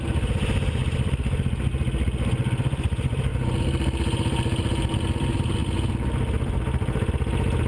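Large single-cylinder four-stroke enduro motorcycle engines idling together: a steady, low, rapid pulsing, with the camera bike's own engine closest.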